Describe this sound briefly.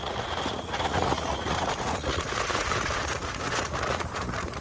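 Wind buffeting the microphone of a moving two-wheeler, over a steady rumble of engine and road noise.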